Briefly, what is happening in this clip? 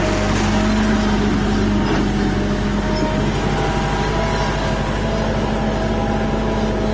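Massey Ferguson 385 tractor's diesel engine running steadily as it pulls a cultivator and levelling plank through a flooded, muddy field.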